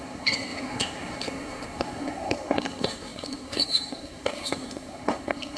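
Tennis balls struck by rackets and bouncing on a hard court during a doubles rally: sharp pops at irregular intervals, a quick cluster of three a little past two and a half seconds in and the loudest about five seconds in.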